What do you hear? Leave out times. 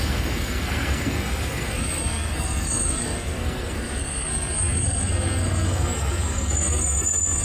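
Steady low rumble of road noise heard from inside a moving car in city traffic.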